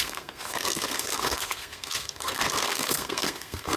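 Clear plastic packaging crinkling and crackling in irregular bursts as hands sort through a bundle of small bagged diamond-painting drills.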